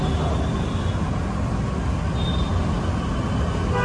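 Jalebi batter frying in a wide kadhai of hot oil: a steady sizzle over a low rumble.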